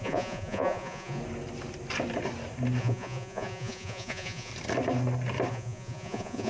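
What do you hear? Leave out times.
Bare hands kneading and squeezing wet grated coconut in a plastic basin to press out coconut milk: irregular wet squelching and crunching with short clicks and knocks.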